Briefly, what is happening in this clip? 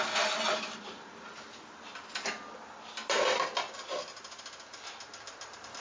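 An egg frying in hot oil in a nonstick frying pan, sizzling and crackling steadily.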